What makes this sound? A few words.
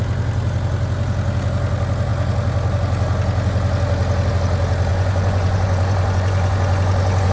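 track loader engine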